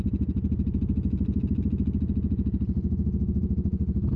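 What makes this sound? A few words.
ATV engine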